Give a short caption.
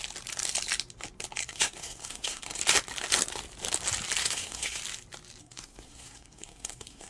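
Foil wrappers of 2017-18 Panini NBA Hoops trading-card packs being torn open and crumpled by hand: an irregular crinkling that comes and goes in bursts, with a few sharper tearing snaps.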